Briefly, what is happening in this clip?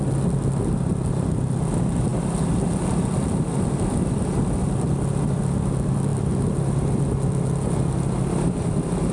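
Motorbike engine running steadily while riding at cruising speed, its low drone shifting slightly in pitch a few times, over a continuous rush of wind and road noise.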